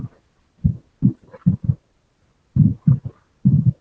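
Soft low thumps, about a dozen, short and irregular, falling in small clusters with silence between.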